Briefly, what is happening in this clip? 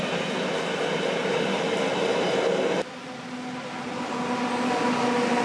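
Rhaetian Railway metre-gauge electric train passing through the station: the rolling rumble of the coaches with steady whining tones from the electric traction equipment.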